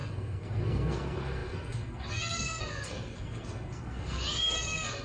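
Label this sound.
cat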